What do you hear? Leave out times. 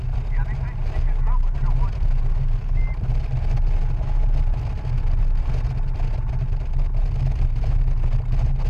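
Steady wind rush on the camera microphone over the Honda Gold Wing GL1800's flat-six engine, riding at road speed. The sound is a constant heavy low rumble.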